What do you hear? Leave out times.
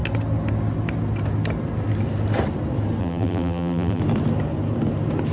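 Scattered small clicks and knocks of plastic and metal as hands handle an industrial sewing machine's opened control box and its connectors, over a steady low hum.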